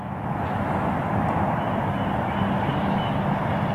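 Steady low rumble of distant vehicle traffic that swells slightly over the first second and then holds even.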